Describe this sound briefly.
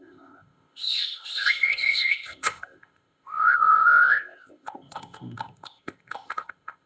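Rising whistled notes, three loud ones, traded with bursts of quick high chirps between a man and a ring-necked parakeet.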